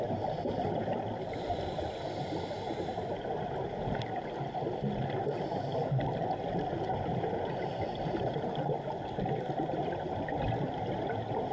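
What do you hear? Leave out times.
Underwater sound picked up through a GoPro's waterproof housing on a scuba dive: a steady, muffled, crackling rush.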